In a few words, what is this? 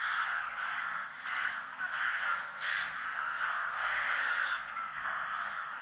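crows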